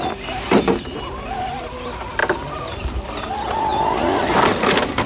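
A small RC rock crawler's electric motor whines in short spurts as it crawls over a boulder. Its tyres and chassis knock against the rock several times, and the loudest knock comes near the end. Birds chirp in short falling notes in the background.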